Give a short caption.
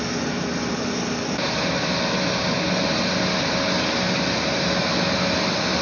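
Steady jet turbine noise on an airfield flight line: a loud rush with high whining tones that shift a few times.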